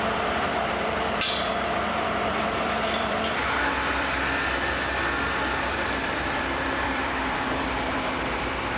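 Heavy machinery and vehicle engines running steadily, with several steady hum tones that shift about three and a half seconds in. A single sharp clank comes about a second in.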